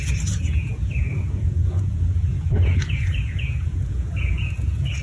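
A soft knock about three seconds in as gloved hands handle laser-cut wooden kit parts, over faint, short high chirps that repeat several times a second.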